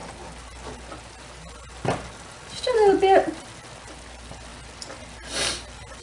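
Steak strips, onions and bell peppers frying in a skillet with a steady sizzle. A single knock comes about one and a half seconds in, a short hummed vocal sound about a second later, and a brief louder rush of hiss near the end.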